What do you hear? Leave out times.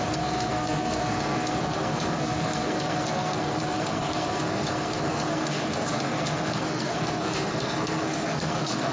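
Turbo convection oven running while it cooks pork chops: a steady fan whir with a constant hum, and light, irregular ticks over it.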